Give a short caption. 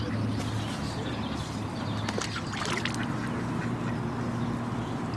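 Ducks quacking on the pond, over a steady low hum.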